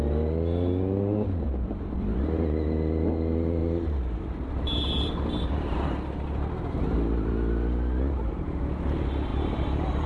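Kawasaki Z900 inline-four engine revving up and easing off several times while riding slowly in traffic, its pitch climbing and then dropping back. A short horn beep sounds about four and a half seconds in.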